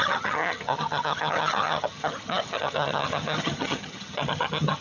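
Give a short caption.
A flock of young domestic geese honking and gabbling in quick, overlapping calls.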